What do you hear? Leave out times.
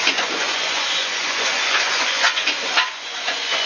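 Automatic switch assembly machine running: a continuous mechanical clatter of pneumatic grippers and cylinders and small metal parts.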